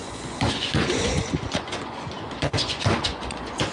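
Football kicked against a wall and rebounding, giving short sharp thuds: two pairs of hits, each pair less than half a second apart and the pairs about two seconds apart, then a single touch near the end.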